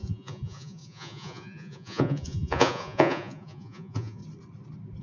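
Plastic shrink-wrap on a cardboard earbuds box crinkling and tearing as hands work it off, with several short rasps, the loudest about two to three and a half seconds in.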